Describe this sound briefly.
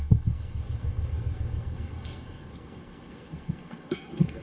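A fork clinking on a plate and the plate being handled.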